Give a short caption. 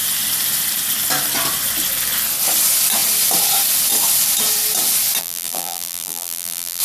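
Chopped onions, capsicum and tomatoes sizzling in oil in a thick kadai, stirred with a steel spoon that clinks against the pan.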